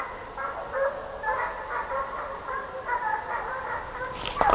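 A pack of scent hounds baying on the run, giving tongue on a trail, with several voices in quick, overlapping calls. The quarry is probably a fox.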